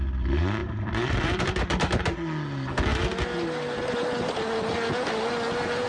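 Car engine revving hard, its pitch rising and falling, choppy for a second or two, then a long wavering tyre squeal over the engine noise as the car slides sideways in a drift.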